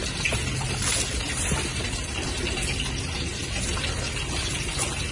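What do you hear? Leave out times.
Steady outdoor background noise: an even hiss over a low hum.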